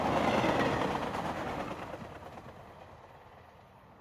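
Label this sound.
train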